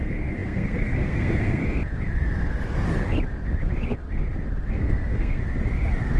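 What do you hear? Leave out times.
Yamaha FZS V3 motorcycle on the move: a dense rush of wind and road noise over the engine.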